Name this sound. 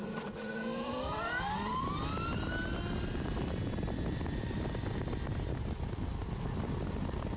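electric motorcycle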